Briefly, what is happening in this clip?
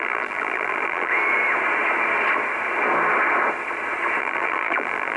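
Icom IC-R8500 communications receiver in upper sideband being tuned across the 25 MHz band: steady static hiss with no station heard, the band being quiet.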